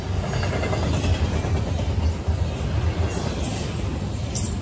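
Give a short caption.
Double-stack intermodal freight train's container-laden well cars rolling past at close range: a steady low rumble of steel wheels on rail.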